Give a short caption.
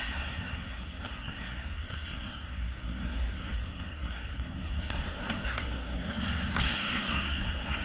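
Ice hockey play on a rink: skate blades scraping the ice.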